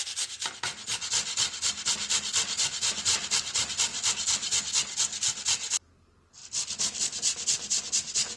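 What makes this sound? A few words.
toothbrush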